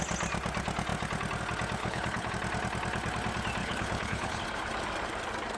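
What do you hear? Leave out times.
Birds chirping.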